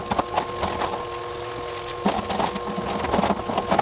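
Loose lava rock clattering and scraping as it is spread by hand inside a plastic barrel, with irregular clicks throughout, over a steady hum.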